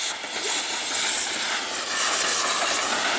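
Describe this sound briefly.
Steam train passing.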